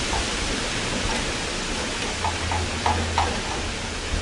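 Steady background hiss with a few light clicks and taps about two and a half seconds in, from fittings being handled and positioned against an AC evaporator unit by hand.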